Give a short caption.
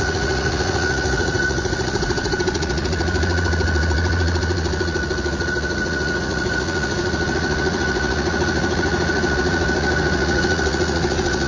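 Remanufactured 2006 Cummins ISB 5.9L six-cylinder diesel engine running steadily at idle on a test stand, with the even clatter of diesel combustion and a steady high whine over it.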